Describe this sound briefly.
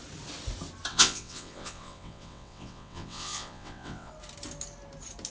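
A hand and a flexible metal snake-light grabber working inside a toilet bowl.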